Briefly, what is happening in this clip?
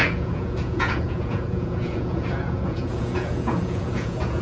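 LG front-load washing machine tumbling a load of clothes in its wash cycle.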